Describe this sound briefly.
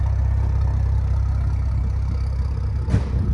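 A car engine running, a steady low rumble with a few light clicks and knocks over it.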